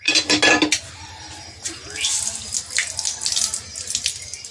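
Tap water running and splashing as someone washes up, loudest in the first second.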